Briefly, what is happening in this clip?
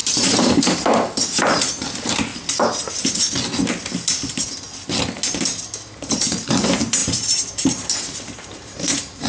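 A 17-foot steel mainspring being wound by hand into a phonograph motor's spring barrel: irregular scraping, clicking and clattering as the steel coils slide against the barrel and knock against each other.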